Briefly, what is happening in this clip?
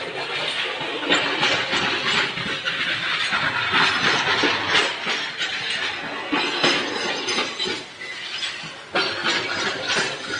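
Freight train of open-top steel gondola wagons rolling past, wheels clacking over rail joints in an irregular series of knocks over a continuous rumble and rattle.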